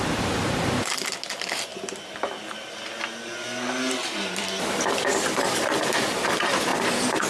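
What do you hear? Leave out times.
Cream cheese being spread onto a whole-wheat tortilla on a plate.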